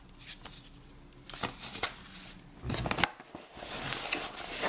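Rustling and light taps of a small paper card and felt drawstring pouches being handled and opened, in short irregular bursts with a few sharp clicks.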